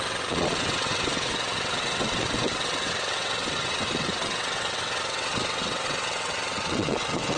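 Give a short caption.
Motor Sich walk-behind tractor's engine running steadily under load as it pulls a PN-1 single-furrow plough through the soil on its own, slowly fading as it moves away.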